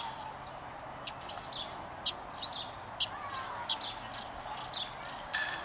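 Gray catbird singing: a continuous run of short, varied squeaky and chirping phrases, about two a second, each one different from the last.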